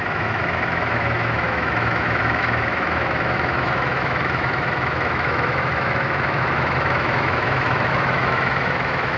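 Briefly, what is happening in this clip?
Several diesel tractor engines running steadily under heavy load, hauling a loaded trailer through deep mud.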